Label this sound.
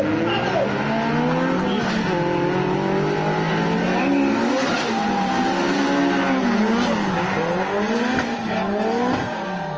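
drift car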